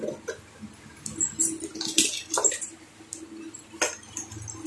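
Light rustling and scattered clicks of cables and small kit parts being handled on a workbench, over a faint steady hum.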